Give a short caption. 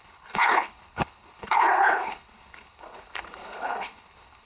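Pomeranian puppy barking at its own reflection in a mirror: a string of short, sharp barks at irregular intervals.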